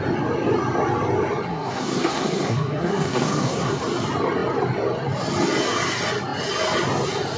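Wooden swing leg spinning on a wood lathe while it is hand-sanded: a steady rubbing hiss over the lathe's running, swelling brighter several times as the hand presses along the turning.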